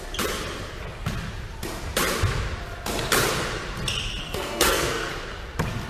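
Squash rally: a squash ball hit by racquets and striking the court walls and floor, a string of sharp echoing smacks roughly once a second. The loudest is a heavier thud about two seconds in.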